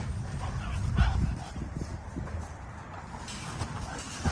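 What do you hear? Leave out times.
XL American Bully dogs and puppies play-wrestling.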